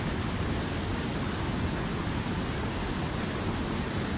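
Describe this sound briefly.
Fast mountain river rushing over boulders and a small cascade: a steady, even whitewater rush with no change in level.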